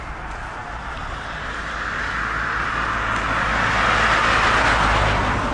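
A car driving past on the road, its tyre and engine noise swelling to a peak about five seconds in, then fading.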